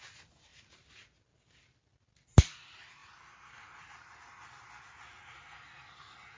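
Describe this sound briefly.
Handheld butane torch clicked alight.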